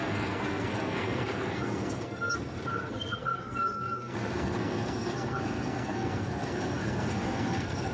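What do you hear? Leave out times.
Hyundai tracked hydraulic excavator's diesel engine running hard under load as it drags a heavy overturned truck.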